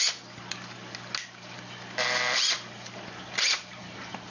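Makita cordless drill's keyless chuck being opened and tightened onto a new drill bit: a few sharp clicks and short ratcheting, whirring bursts, the longest about two seconds in.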